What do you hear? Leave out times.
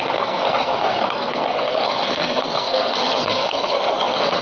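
Plarail toy train running along plastic track: a steady whir and rattle from its small motor, gears and wheels, with frequent small clicks.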